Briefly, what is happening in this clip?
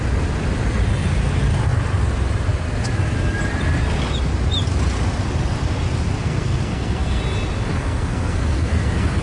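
Slow-moving, congested road traffic.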